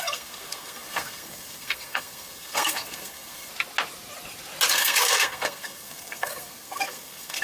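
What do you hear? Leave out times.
Wooden boards being unloaded from a truck and laid on the ground: scattered knocks and clacks at irregular intervals.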